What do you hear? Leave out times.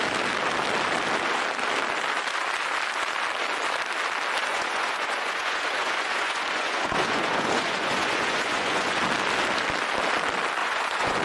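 Steady rushing noise of wind blowing over the camera's microphone, mixed with the crackling hiss of bicycle tyres rolling over a rough track on a fast downhill ride.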